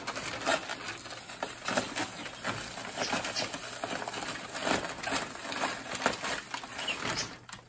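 Brown kraft packing paper and a plastic wrapping rustling and crinkling in quick irregular crackles as a longboard is unwrapped from its box, with a brief lull about seven and a half seconds in.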